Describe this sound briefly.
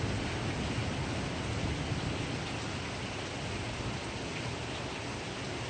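Steady heavy rain falling, an even hiss.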